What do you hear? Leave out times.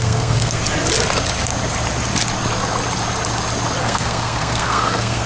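Open wood-and-charcoal fire burning under a wire grill: a steady hiss with a few sharp crackles and clicks as duck eggs are set on the grill.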